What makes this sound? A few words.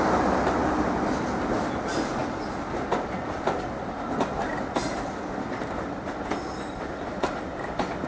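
diesel train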